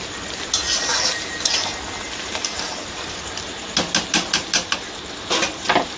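A metal ladle stirring a thick curry in a metal kadai, scraping and clinking against the pan every second or so. A little past the middle comes a quick run of about six sharp clinks.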